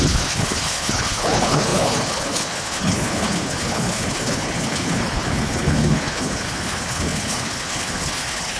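Heavy rain pouring steadily with thunder rumbling through it in uneven swells.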